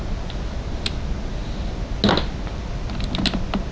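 Scattered clicks of a computer keyboard and mouse: single clicks with the loudest about two seconds in, then a quick run of several near the end, over a low steady hum of room noise.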